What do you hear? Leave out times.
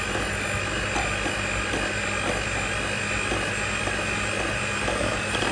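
Electric hand mixer running with a steady high whine, its beaters churning condensed milk and cocoa powder in a stainless steel saucepan.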